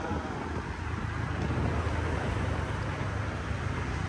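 Riding a motor scooter in traffic: the engine runs steadily under wind and road noise.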